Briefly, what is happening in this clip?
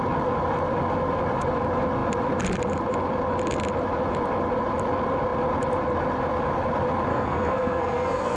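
Steady rush of wind and road noise on a bicycle-mounted camera while riding, with a constant hum underneath and a few faint clicks.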